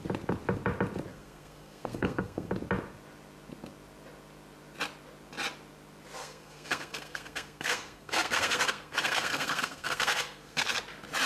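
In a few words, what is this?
palette knife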